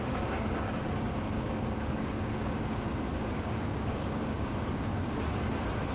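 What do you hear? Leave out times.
Steady rumbling drone of a large industrial workshop hall's machinery.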